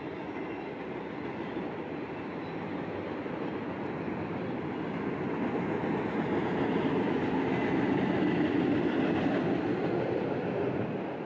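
Auto-rack freight cars rolling across a steel trestle bridge: a steady rumble of wheels on rail that swells louder over the middle seconds and eases near the end.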